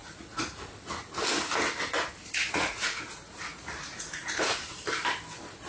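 Hands handling a toy box and small figures: scattered rustles and light clicks.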